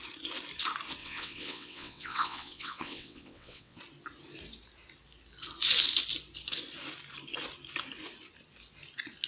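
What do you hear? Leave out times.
Flaky, fluffy frozen ice being bitten and chewed close to the microphone: bursts of crisp crunching that come and go over and over.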